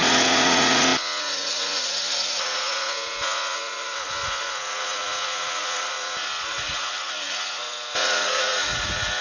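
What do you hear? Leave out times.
Homemade wooden scroll saw running, its small motor and crank driving the blade up and down as it cuts a pine board.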